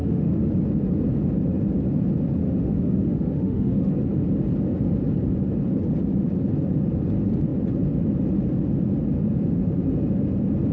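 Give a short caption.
Steady jet engine and rolling noise heard inside the cabin of an Airbus A320 moving on the ground, with the engines at low power: an even, low rumble that neither rises nor falls.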